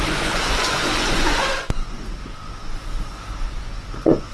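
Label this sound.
stream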